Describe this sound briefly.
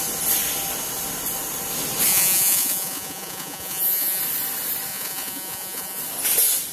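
HDPE bottle blow molding machine running: a steady machine hum under repeated sudden blasts of compressed-air hissing.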